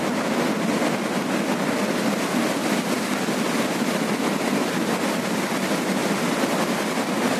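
A muddy river in flood: fast, swollen water rushing past as a loud, steady roar with no let-up.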